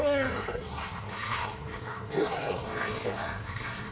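A young girl's voice talking in short, high-pitched phrases while she eats.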